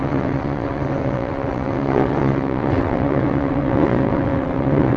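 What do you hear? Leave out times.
Running noise inside a JR East E235-1000 series electric train's motor car at speed between stations: steady wheel and rail noise with a constant hum from the traction equipment (Mitsubishi full-SiC VVVF inverter driving MT79 motors), holding an even level.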